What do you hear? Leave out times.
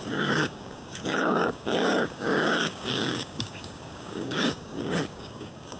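Raccoon growling in a run of short, harsh bursts, a cornered, uncooperative animal on the defensive.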